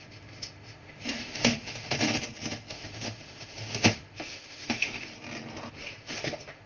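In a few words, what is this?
cardboard box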